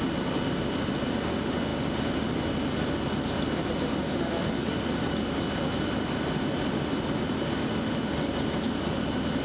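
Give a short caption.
Airliner cabin noise in flight: the steady roar of the engines and rushing air heard from inside the cabin, with a few faint steady tones over it.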